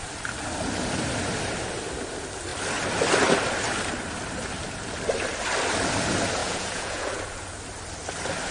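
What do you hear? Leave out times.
Ocean surf: waves breaking and washing in.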